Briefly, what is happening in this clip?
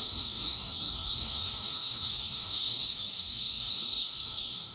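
Brood X periodical cicadas in a dense chorus.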